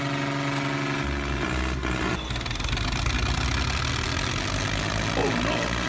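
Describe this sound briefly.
An engine running steadily with a pulsing low throb.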